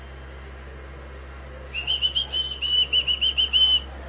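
High-pitched whistling: a fast run of short notes on nearly one pitch, about six or seven a second. It starts about two seconds in and pauses briefly near the end.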